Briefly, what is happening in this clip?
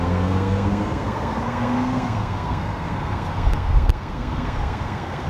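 Diesel locomotive engine working under power.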